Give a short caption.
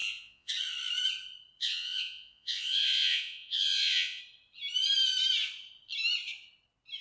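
A fox giving its mating call.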